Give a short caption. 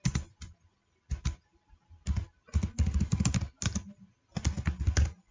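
Computer keyboard typing in short bursts of keystrokes with brief silent pauses between them.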